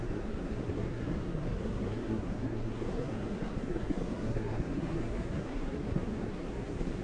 Sagunto, Valencia, España - Windy Beach
Windy Beach recording